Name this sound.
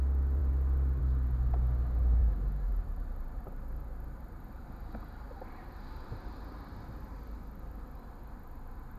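car engine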